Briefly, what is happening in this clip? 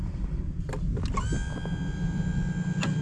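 Outboard motor of a bass boat running with a low, steady hum.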